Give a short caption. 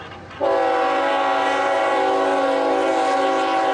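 CSX diesel freight locomotive's air horn, a chord of several tones, sounding four long blasts as the train approaches; the third blast is the longest. Between the last two blasts the rumble of the locomotives and wheels grows as they come past close by.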